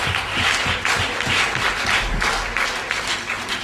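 Audience applauding, many hands clapping together.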